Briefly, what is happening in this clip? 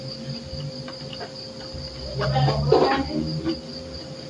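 Crickets chirping steadily, over a few soft clicks and chewing of someone eating by hand from a plate.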